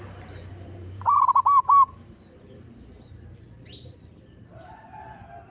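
Zebra dove (perkutut) calling: one quick run of about five clear cooing notes, a little over half a second in.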